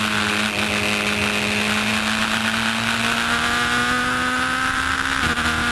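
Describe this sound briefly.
Racing car engine at full throttle, heard from the cockpit. Its pitch climbs through the revs and drops abruptly at several upshifts.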